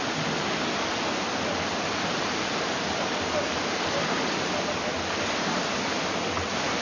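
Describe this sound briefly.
Steady, even rushing of water in an indoor competition swimming pool hall.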